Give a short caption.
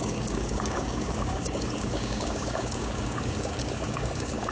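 Water in a guppy tub bubbling and splashing steadily, with a low hum underneath.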